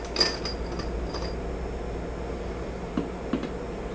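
Metal hand tools clicking and clinking while the engine's nuts are torqued. A sharp metallic click with a brief ring comes about half a second in, lighter clinks follow, and two dull knocks come a little after three seconds.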